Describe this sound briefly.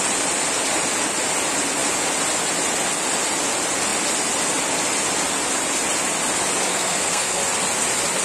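Torrential rain pouring down in a steady, unbroken downpour.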